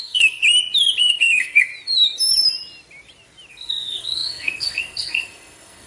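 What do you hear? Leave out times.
Oriental magpie-robin (kacer) singing.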